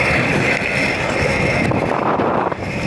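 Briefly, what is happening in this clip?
Inline skate wheels rolling steadily over rough asphalt, a continuous gritty rumble with wind buffeting the microphone.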